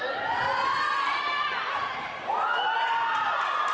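Volleyball spectators and players cheering and shouting in high, drawn-out yells, several voices at once, growing louder about two and a half seconds in.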